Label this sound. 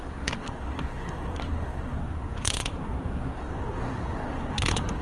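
ratchet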